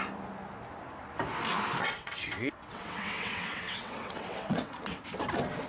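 Metal clinks and knocks, with a stretch of scraping, as a heavy truck wheel and tire is handled and worked back onto the hub and wheel studs. The loudest clink comes a little over one and a half seconds in, and a few lighter ones come near the end.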